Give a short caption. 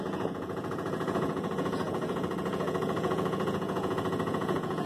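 Small fishing boat's engine running steadily while the boat is underway.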